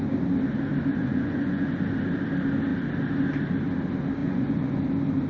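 Steady running noise inside an LRT Line 1 light-rail car: a low, even hum with wheel and rail noise as the train pulls into a station.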